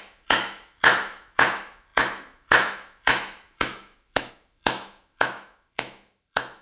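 A steady series of sharp knocks, a little under two a second, each with a short ringing tail, slowly getting weaker toward the end.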